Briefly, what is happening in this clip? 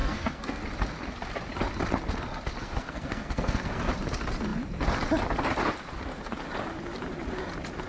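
Mountain bike riding fast down a rough trail: a steady rush of wind on the camera's microphone and tyres over dirt and rock, with constant rattles and knocks from the bike over the bumps.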